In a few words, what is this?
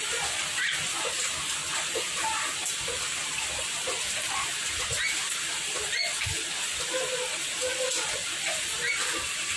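lovebird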